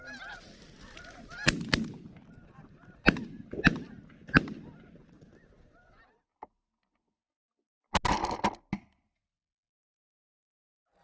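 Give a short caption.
Snow geese calling in a dense, continuous chorus of short high honks.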